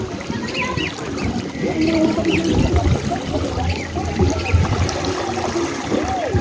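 Small waves lapping and washing over pebbles and rocks at the water's edge, a steady trickling wash that swells and ebbs.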